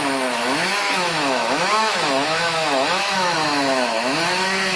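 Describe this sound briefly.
A chainsaw runs at high revs while cutting into a tree trunk, its engine pitch dipping and climbing again and again as the chain bites into the wood.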